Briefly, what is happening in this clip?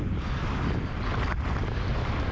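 Wind rushing over the microphone of a camera riding on a mountain bike descending a trail, with steady low rumble and frequent small knocks and rattles from the bike over rough ground.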